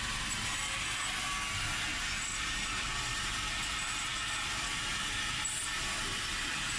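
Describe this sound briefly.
Inline PCB depaneling router machine running, giving a steady, fairly loud high hiss of machinery.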